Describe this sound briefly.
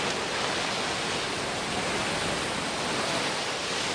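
Heavy ocean surf breaking on the beach.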